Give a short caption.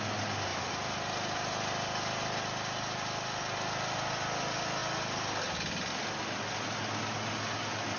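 Lawn tractor's 21 hp Briggs & Stratton Intek engine running steadily.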